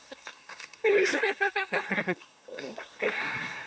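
A llama making throaty noises as it works up to spit, with a person laughing: a choppy run of sounds about a second in, then a longer raspy hiss near the end.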